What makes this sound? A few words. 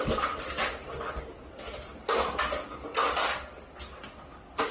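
cat toy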